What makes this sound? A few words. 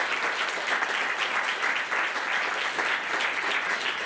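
applause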